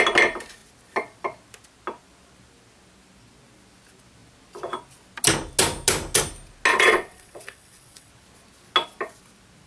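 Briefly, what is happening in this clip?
Hand tools knocking on a workbench: several bursts of quick, sharp strikes, five or six in a row.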